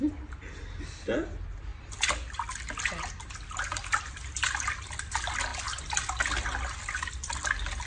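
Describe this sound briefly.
Water splashing and sloshing in a plastic basin as hands swish and rinse lettuce leaves in a sink, with drips as the leaves are lifted out.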